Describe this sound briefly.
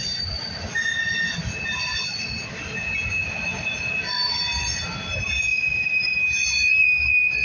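Freight cars of a Union Pacific manifest train rolling past, a steady rumble of steel wheels on rail with occasional knocks.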